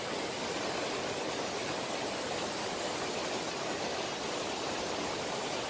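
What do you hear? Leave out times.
Steady rushing of a waterfall, white water pouring down over rock.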